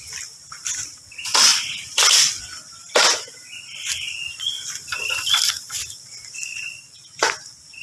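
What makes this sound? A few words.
rooster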